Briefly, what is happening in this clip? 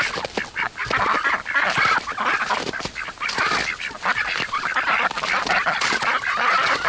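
A flock of domestic ducks quacking and chattering, many short calls overlapping without a break.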